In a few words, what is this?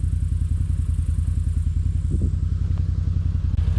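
vehicle engine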